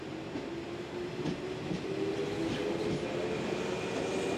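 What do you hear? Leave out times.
Yellow JR West electric multiple-unit train (set B-13) pulling away from a standstill. Its traction motor whine rises in pitch as it accelerates, and the running noise grows steadily louder.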